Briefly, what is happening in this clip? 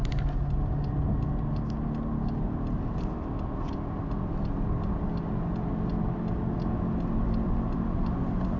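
SEAT Ibiza 1.0-litre 45 bhp petrol engine under full-throttle acceleration, heard from inside the cabin. The engine note climbs in pitch through each gear and drops sharply at four upshifts; each climb is slower than the last.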